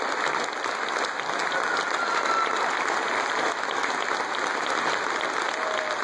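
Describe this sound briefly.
Large audience applauding steadily after a concert piece.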